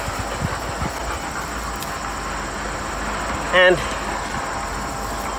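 A hand-held metal dibble rod pushed down through plastic mulch into the soil to make a planting hole, heard as a few faint soft knocks and scuffs. Under it is a steady faint insect chirr.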